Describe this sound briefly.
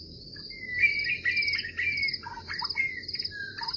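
Birds chirping and trilling in short phrases over a steady, high, insect-like buzz.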